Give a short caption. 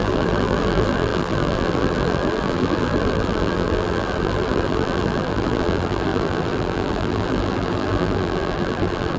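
Montreal Metro MR-73 rubber-tyred train running at speed through a tunnel, heard from inside the car.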